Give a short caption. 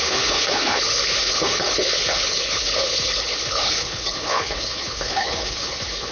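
Ground masala paste hitting hot oil and browned onions in a pressure cooker.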